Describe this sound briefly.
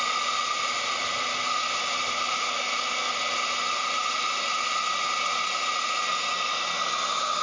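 Small high-pressure water pump on a model fire truck running: a steady high-pitched electric motor whine over a loud hiss.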